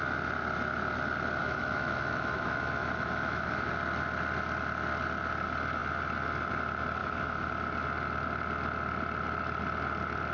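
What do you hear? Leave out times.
Massey Ferguson 240 tractor's diesel engine running steadily, driving a flour mill by shaft and flat belt while it grinds grain, with a steady high-pitched whine over the engine.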